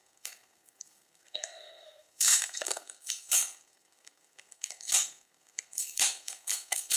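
Thin plastic foil label being peeled and crinkled off a small plastic bottle by hand: a series of sharp crackles and clicks, loudest a little under two and a half and three and a half seconds in, with a quick run of them near the end.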